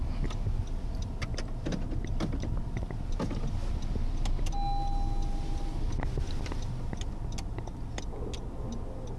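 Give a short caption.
Inside a Honda Civic pulling away and driving along a street.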